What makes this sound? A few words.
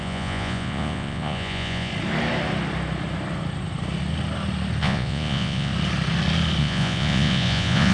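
dirt bike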